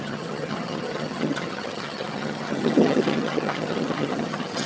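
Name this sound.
heavy machinery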